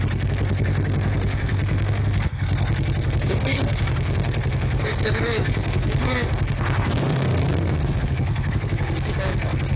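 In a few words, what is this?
motorcycle engine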